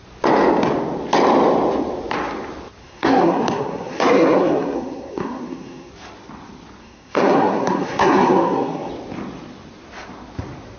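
Tennis balls struck by rackets in a large indoor tennis hall: three pairs of hits, the two in each pair about a second apart, each hit ringing out with a long echo.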